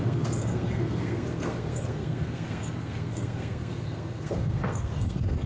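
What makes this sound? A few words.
engine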